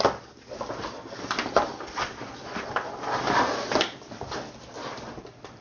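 Stiff waterproof coated fabric of a roll-top dry bag rustling and crinkling as it is handled and its top folded down by hand, with a few sharp snaps along the way.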